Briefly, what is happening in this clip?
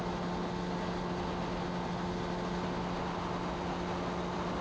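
Mercury 30 hp two-stroke outboard motor running at a steady speed as the boat travels, with a constant engine tone.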